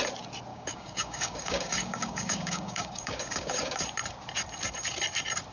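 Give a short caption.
Tomahawk blade shaving a wooden stick to a point: a quick run of sharp cuts that peel off curled shavings.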